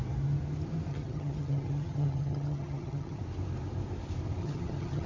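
Car running, heard from inside the cabin: a steady low engine hum over road or engine rumble, its pitch shifting slightly.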